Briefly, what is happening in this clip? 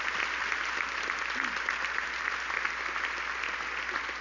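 Large auditorium audience applauding.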